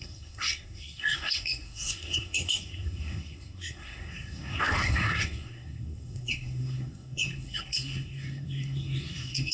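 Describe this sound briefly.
A flock of wattled starlings and other birds at a feeding dish, giving short scattered chirps and calls, with a few sharp clicks and bursts of rustling or fluttering.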